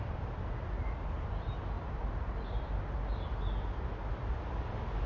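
Steady outdoor background noise with a low rumble, and a few faint, short bird calls scattered through.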